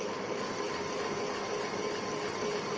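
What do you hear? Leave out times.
Ceiling fan running steadily: an even rush of moving air with a constant low hum under it.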